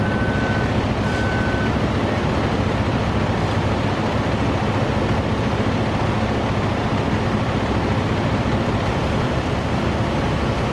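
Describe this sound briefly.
A heavy engine running steadily with a constant low hum.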